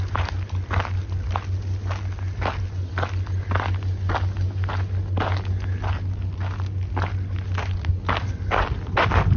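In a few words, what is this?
footsteps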